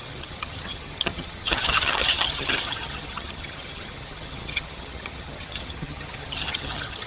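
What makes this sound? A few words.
fish splashing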